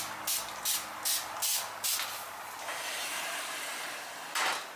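A trigger spray bottle misting a thick slice of bread before toasting, eight quick squirts at about two and a half a second. About four seconds in, the stainless grill drawer of a built-in stove grill shuts with one sharp clack.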